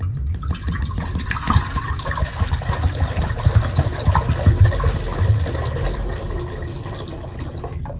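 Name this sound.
water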